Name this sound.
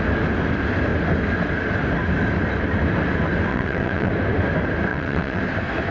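freight train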